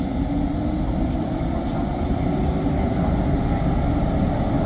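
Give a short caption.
PKP Intercity EP09 electric locomotive hauling passenger coaches slowly along a station track: a steady low rumble that grows gradually louder as it comes nearer, with a faint hum rising a little in pitch.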